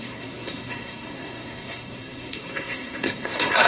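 Small embroidery scissors snipping through a length of six-strand cotton floss, heard as a few light, sharp clicks in the second half, over a steady low hum.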